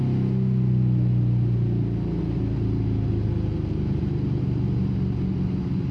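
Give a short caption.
Harley-Davidson V-Rod's liquid-cooled Revolution V-twin, fitted with TAB slip-on mufflers, run hard on a dyno.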